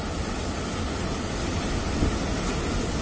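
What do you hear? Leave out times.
Heavy ocean surf breaking and washing over a rocky shore: a steady roar of crashing waves and foam that swells and eases as the sets come in.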